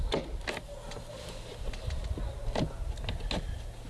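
Clicks and knocks of a gas RC boat engine and its mounting hardware being handled and set down in the boat's hull, with one sharp knock about a third of a second in and a few lighter ones later.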